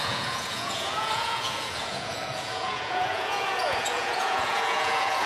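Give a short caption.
Live indoor basketball game: a basketball being dribbled on a hardwood court with sharp bounces, under steady overlapping crowd chatter and shouts from spectators, all echoing in a large gym.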